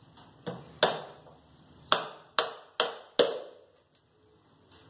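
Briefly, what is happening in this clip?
Claw hammer driving a nail into pallet wood: a run of about six sharp, ringing strikes.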